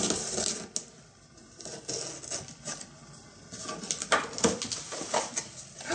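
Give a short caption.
Cardboard shipping box being opened by hand: packing tape scraped and slit with a pen, ripped off, and the cardboard flaps pulled open and handled. The result is an irregular run of scraping, tearing and rustling noises.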